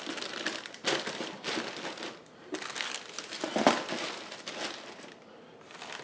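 Clear plastic bags crinkling and rustling as the plastic model-kit sprues inside them are handled and packed back into the cardboard box, in irregular bursts with the loudest crinkle about four seconds in.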